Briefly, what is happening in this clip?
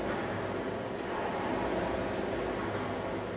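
Air-flywheel indoor rowing machine whooshing with each stroke.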